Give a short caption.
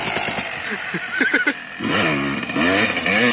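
Motocross bike engine revving hard as the bike pulls away on dirt. The pitch climbs and drops again and again as it goes through the gears.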